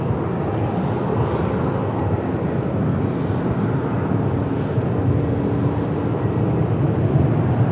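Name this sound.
jet airliner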